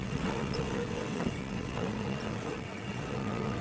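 Engine of a vehicle being ridden over a rough dirt track, running steadily with a low hum and road noise, heard from on board.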